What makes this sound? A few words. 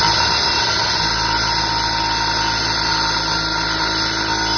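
angle grinder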